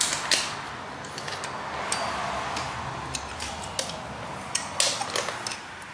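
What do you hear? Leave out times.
Light, irregular metallic clicks and clinks from a wrench turning the chain-tension bolt between a minibike's jack plate and engine.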